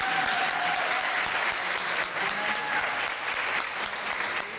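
Audience applauding: many people clapping steadily.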